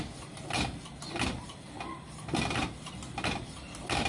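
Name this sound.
air pump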